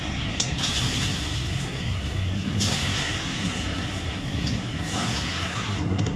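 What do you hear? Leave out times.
Hot oil in a kadai sizzling as pieces of dhokar (lentil cake) are slid in to deep-fry.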